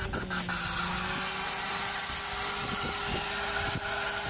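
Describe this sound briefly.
Pressure washer running: a steady motor hum under a hiss of spraying water.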